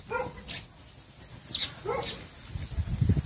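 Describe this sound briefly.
Puppies play-fighting, giving short high-pitched yips and squeals at irregular intervals.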